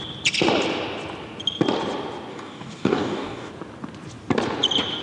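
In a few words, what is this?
tennis rally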